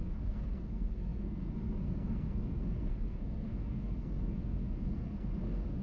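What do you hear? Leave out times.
Airbus A320 cabin noise while taxiing: a steady low rumble from the engines at low power and the aircraft rolling on the ground, with a faint steady tone and a few light ticks.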